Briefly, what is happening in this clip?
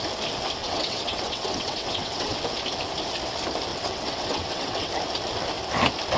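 Water running from a brass tap and splashing onto stone as arms and feet are washed under it: a steady run of water with many small splashes.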